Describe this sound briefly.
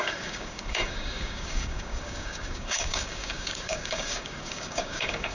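Hands and a tool handling an oil filter under a car as it is screwed on by hand: a few sharp clicks and taps of metal.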